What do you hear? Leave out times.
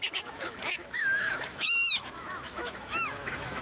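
A mixed flock of white domestic geese and Canada geese honking.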